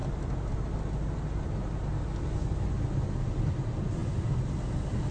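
Automatic car wash heard from inside the car: water spraying and rotating brushes working against the windscreen and body, a steady rushing noise with a low rumble.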